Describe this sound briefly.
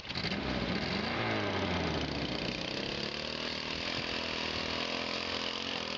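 Small engine of a homemade two-wheel-drive ATV on big low-pressure tyres working under load as it churns through mud and shallow water, with water splashing.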